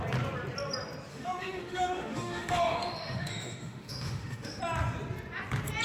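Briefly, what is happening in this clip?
Basketball being dribbled on a hardwood gym floor, with short high sneaker squeaks and the shouting and chatter of players and spectators, echoing in the large hall.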